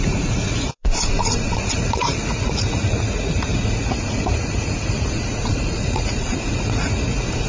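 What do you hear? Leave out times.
Wooden pestle pounding garlic, shallots and chili in a wooden mortar.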